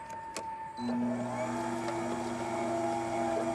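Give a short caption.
Two sharp knocks as the plunger is set into the feed chute.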